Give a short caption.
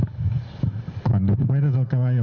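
Indistinct, murmured voices over a steady low rumble.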